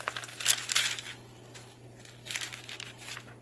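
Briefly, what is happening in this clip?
Paper pages being leafed through, with crinkling rustles and small clicks in short irregular bits, over a steady low electrical hum.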